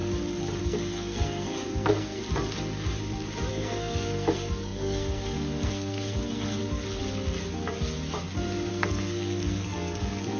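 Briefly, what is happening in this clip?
Chicken pieces sizzling as they are sautéed and stirred in a frying pan: a steady frying hiss with a few brief stirring strokes.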